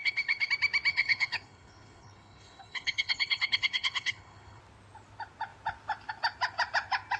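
Pileated woodpecker call played back from a battery-powered device. It comes as three runs of rapid, evenly spaced ringing notes, about ten a second, and the third run is slower and lower.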